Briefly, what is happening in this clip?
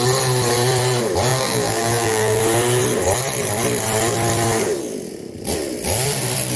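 Chainsaw engine running under throttle, its pitch wavering up and down as it works.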